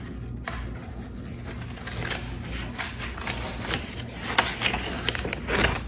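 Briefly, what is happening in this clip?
Scissors cutting construction paper, with paper being handled and pressed down; scattered short snips and rustles.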